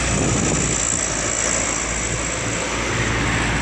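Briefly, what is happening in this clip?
Diesel engines of light trucks loaded with sugarcane, driving past one after another and pulling uphill at full throttle: a loud, steady engine drone.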